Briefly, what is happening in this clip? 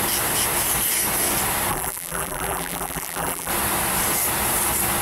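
Fountain pen nib scratching across lined paper as flourished capital letters are written, a series of faint, irregular strokes.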